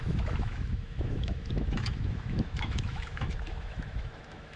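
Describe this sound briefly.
Wind rumbling on the microphone, with splashing and sharp knocks as a hooked smallmouth bass thrashes at the boatside and is landed with a net.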